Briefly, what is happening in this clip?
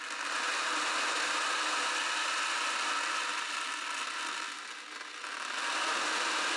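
Ocean drum tilted slowly back and forth, the small beads inside rolling across the drumhead in a soft wash like waves on a shore.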